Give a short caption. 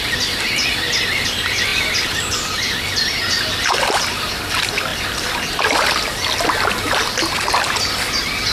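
Birdsong outdoors.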